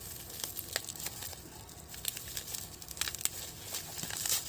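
Clear plastic wrapping crinkling and rustling as a small parcel is unwrapped by hand, with a run of sharper crackles in the second half.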